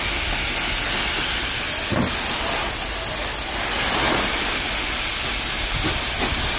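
Steady hiss of air flowing into an inflated air-fed chemical pressure suit, with one sharp knock about one and a half seconds in.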